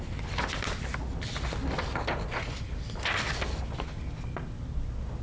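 A steady low hum with a few scattered small clicks and knocks, the loudest a short sharp knock about three seconds in.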